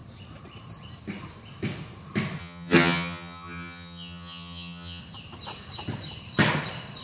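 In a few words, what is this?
birds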